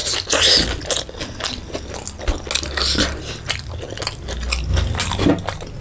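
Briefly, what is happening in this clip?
Close-miked eating of a chicken momo.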